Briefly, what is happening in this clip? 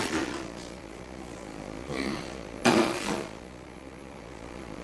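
A handful of sharp knocks and clunks at irregular intervals, the sound of parts being handled on the front of a red hot-rod roadster, over a steady low hum.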